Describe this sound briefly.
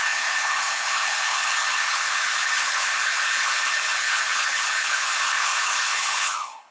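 Handheld hot-air blower running steadily with a whine, heating the heat-cure filler compound in a leather tear so it hardens.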